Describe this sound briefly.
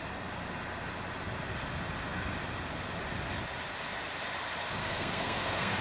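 Stock Ford Ranger pickup driving through a flooded river crossing.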